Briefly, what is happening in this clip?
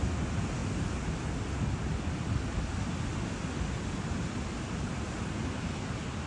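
Ocean surf washing on a beach, a steady rush of noise, with wind buffeting the microphone.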